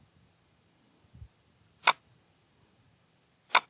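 Computer mouse button clicks: three sharp single clicks, one right at the start, one about two seconds in and one near the end, with near silence between.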